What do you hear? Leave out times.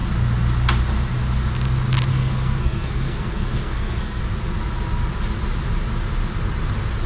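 Solaris city bus's diesel engine idling while the bus stands, a steady low rumble heard from inside the cabin, with a few faint clicks.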